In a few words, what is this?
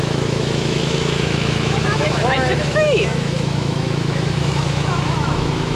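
voices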